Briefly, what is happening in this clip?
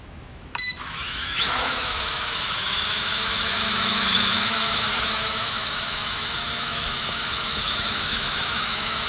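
Small toy quadcopter's four motors and propellers whirring in a steady high-pitched hum as it takes off and hovers, a test flight after one motor was replaced.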